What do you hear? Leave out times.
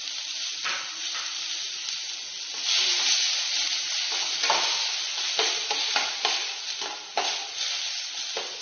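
Chopped onions sizzling in hot melted butter in a stainless steel kadai.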